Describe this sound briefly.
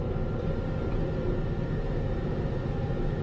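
Volvo L60H wheel loader's diesel engine running steadily under load as it plows through snow drifts. A deep drone carries a steady whine over it that drifts slightly in pitch.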